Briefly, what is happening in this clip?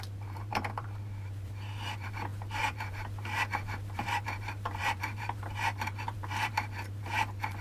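A hand die in its die stock being worked back and forth on a rod clamped in a vice, taking a light extra cut on the outside thread of an insert.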